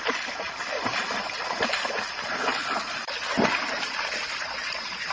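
A lioness wading through shallow river water, her paws splashing in an irregular run of steps, with one louder splash nearly three and a half seconds in. A steady high insect buzz runs underneath.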